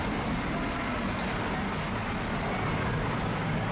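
Jet airliner's engines at takeoff power, a steady, loud roar of exhaust blast heard from behind the aircraft.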